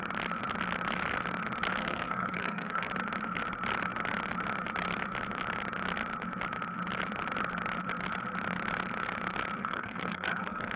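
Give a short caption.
Continuous noise of an e-bike being ridden on a tarmac path.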